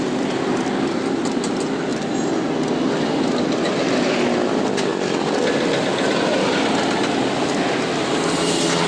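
Steady low mechanical rumble, with a few light metallic clinks.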